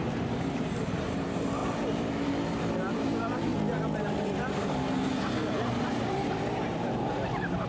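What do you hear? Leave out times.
A motor vehicle engine running steadily and loud close by, with people's voices over it.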